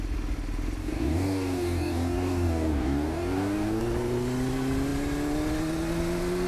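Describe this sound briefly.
Sportbike engine running at a steady cruise over wind and wet-road noise.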